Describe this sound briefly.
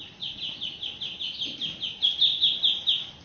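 A flock of ducklings peeping.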